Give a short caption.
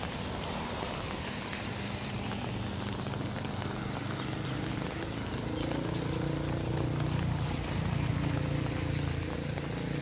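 Street traffic on a rain-wet road: a steady rumble and hiss of passing cars, with wind buffeting the microphone.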